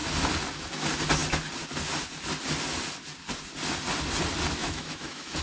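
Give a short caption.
Steady rustling and scrunching of clothing being handled and dug out of a bulk clothing sack, with irregular louder crinkles throughout.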